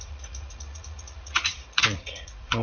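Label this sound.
computer keyboard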